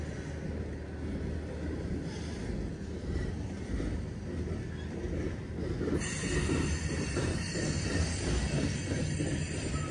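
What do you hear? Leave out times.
Freight cars of a manifest train rolling past on steel wheels.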